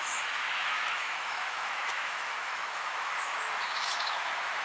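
Steady outdoor background noise with a few faint, short, high bird chirps.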